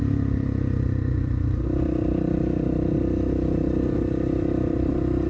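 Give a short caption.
Dirt bike engine running under way on a rough dirt trail.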